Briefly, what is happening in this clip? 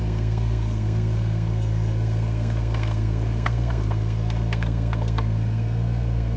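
Yanmar SV17 mini excavator's diesel engine running steadily under work.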